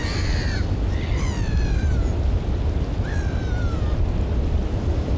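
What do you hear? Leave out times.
Gulls calling.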